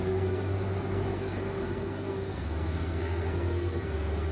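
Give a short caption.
Komatsu crawler bulldozer's diesel engine running under load while pushing dirt. The engine note steps up and down a few times, with a steady whine riding over it.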